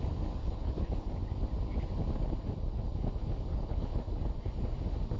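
Heavy wind buffeting on the microphone of a moving motorcycle, with the bike's engine running steadily underneath at cruising speed.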